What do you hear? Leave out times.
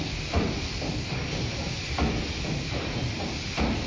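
Paddle steamer Waverley's three-cylinder triple-expansion steam engine running: a steady steam hiss under rhythmic clanking of the cranks and valve gear.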